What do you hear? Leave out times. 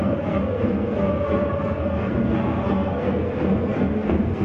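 Stadium crowd noise from football supporters: a steady din with faint, drawn-out singing or chanting voices.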